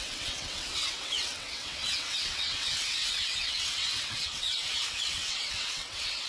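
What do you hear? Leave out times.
A large flock of rose-ringed parakeets screeching continuously, many shrill calls overlapping into one dense chatter.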